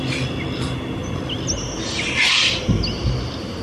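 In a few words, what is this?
bird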